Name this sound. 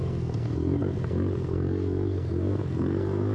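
ATV engine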